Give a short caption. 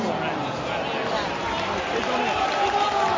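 Football crowd in a stadium stand: many spectators' voices shouting and calling over one another.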